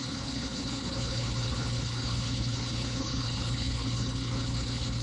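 Diesel engine of a Cat mini excavator running steadily as it digs, with a steady low hum that grows louder about a second in as the machine works.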